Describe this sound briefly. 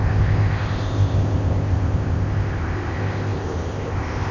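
Car engine idling close by with a steady low hum and some wind on the microphone.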